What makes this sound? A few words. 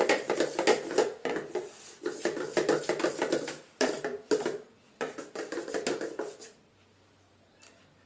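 mixing bowl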